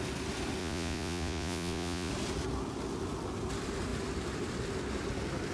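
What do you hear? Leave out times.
Fountain water splashing and falling in a steady rush: jets of water dropping back into a pool and water spilling over a ledge.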